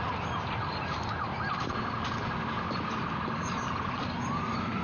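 A faint distant siren wails over steady outdoor background noise, rising slowly in pitch near the end. It starts after about half a second of silence, and there is a single sharp click a little past one and a half seconds in.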